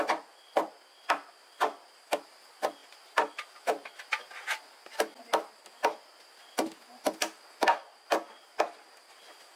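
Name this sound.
wood striking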